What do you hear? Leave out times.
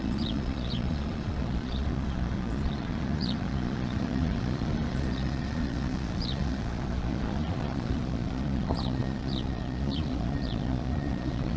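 Diesel locomotive running with a low, steady rumble as it moves slowly. Small birds chirp over it again and again in short, quick notes.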